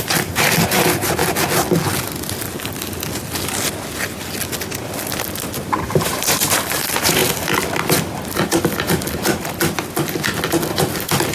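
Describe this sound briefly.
Clear glue slime loaded with fishbowl beads being pressed and kneaded by hand, the beads crackling and crunching in dense runs of clicks.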